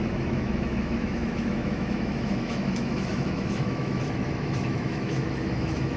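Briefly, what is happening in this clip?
Cabin drone of a Hino RK8 R260 coach under way: the steady hum of its diesel engine and road noise heard from inside.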